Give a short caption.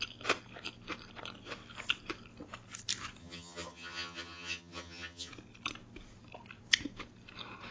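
Soft, close-miked chewing and mouth sounds of a person eating forkfuls of funnel cake with strawberries and whipped cream. Many short, quiet clicks are scattered through it.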